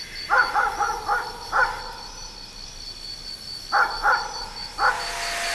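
A dog barking in short yaps, five in quick succession and then three more. About five seconds in, a sandblasting gun's air hiss starts, with a steady whistle, as it blasts white aluminium oxide.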